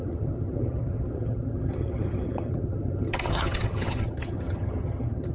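Plastic shrink-wrap on an LP record jacket crinkling briefly as it is handled and turned, about three seconds in, with a few faint clicks after it over a quiet room background.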